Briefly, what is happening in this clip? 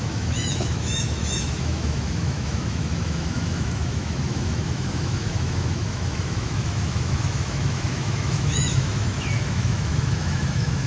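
Infant long-tailed macaque giving short high squeaks.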